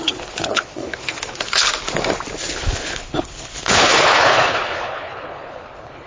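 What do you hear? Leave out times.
Two .30-06 rifle shots.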